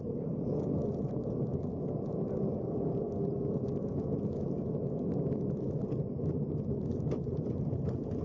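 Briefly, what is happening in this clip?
Subaru rally car heard from inside the cabin at speed on a gravel stage. The engine runs under load as the car accelerates, its pitch climbing in a few sweeps, over a constant roar of tyres on gravel with stones ticking against the underbody.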